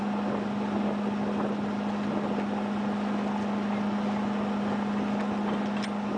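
Boat engine running with a steady, even low drone, over a constant noise of wind and water.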